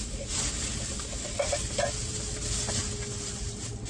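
Paper food wrappers rustling and crinkling, with a few small clicks around the middle.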